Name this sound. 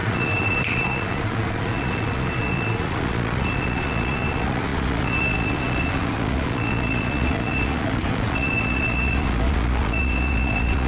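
medical alarm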